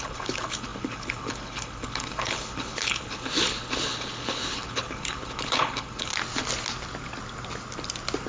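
A soft white-bread sandwich being pulled apart by hand over its crinkly plastic wrapper: scattered small crackles and rustles, with a few sharper crinkles in the middle.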